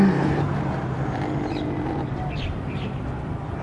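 Steady low hum of a running motor over outdoor background noise, with a few faint high chirps partway through.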